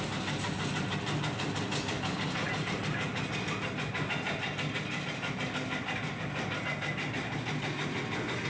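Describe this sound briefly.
Electric areca nut (supari) cutting machine running steadily: a motor hum under a fast, even clatter of the nuts being chopped, with the cut pieces rattling out of the chute into a plastic tray.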